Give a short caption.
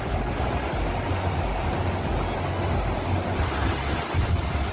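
Water rushing down a small garden cascade and pouring over a low weir: a steady rushing noise with a fluttering low rumble underneath.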